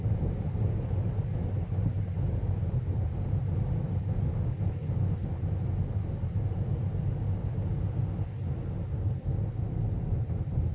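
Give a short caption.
Steady low rumble of a car driving, heard from inside the cabin: tyre and engine noise on a wet, snow-covered road.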